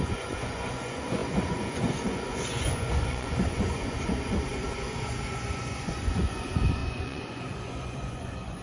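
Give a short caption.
A train running along the track, a steady rolling noise with an uneven run of wheel clicks over the rail joints.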